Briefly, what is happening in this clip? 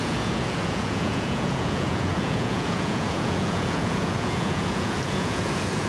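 Busy street traffic: motorcycle and bus engines running and tyres on the road in a steady wash of noise.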